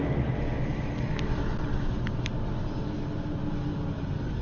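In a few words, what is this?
bus engine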